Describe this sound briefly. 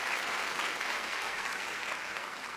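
Audience applauding.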